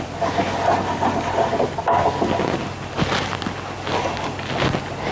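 Metal vise T-handle being spun and handled on a cutoff saw's vise screw: light rattling with a few sharp metal clicks, about two seconds in, a second later, and near the end.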